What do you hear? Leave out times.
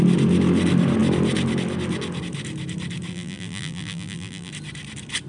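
Coarse sandpaper rubbed back and forth by hand over the metal thread guides of a sewing machine's upper tension assembly, a rapid scratching. This smooths the rough thread path that makes the upper thread twist and break.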